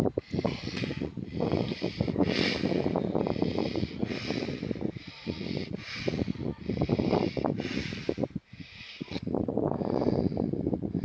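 Mouth-to-mouth rescue breaths blown into a limp deer's snout: rapid, forceful hissing puffs of breath, about one to two a second, as a man tries to revive the apparently dead animal.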